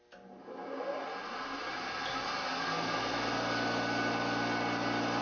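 Bench grinder switched on with a click, its motor spinning up to speed over a couple of seconds and then running steadily with a hum.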